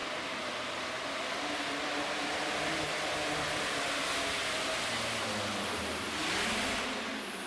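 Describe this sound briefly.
International Harvester super farm pulling tractor's turbocharged diesel engine running flat out under load as it drags the weight-transfer sled.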